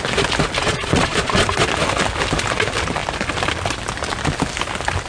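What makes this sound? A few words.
rain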